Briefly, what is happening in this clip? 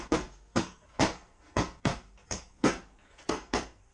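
Training baton strikes landing on a target.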